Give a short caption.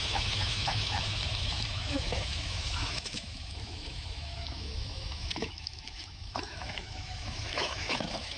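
Small fish frying in hot oil in a pan.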